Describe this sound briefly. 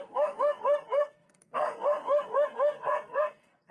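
A dog barking in rapid volleys of about seven barks each, eight volleys with short pauses between: alarm barking at a leopard close by.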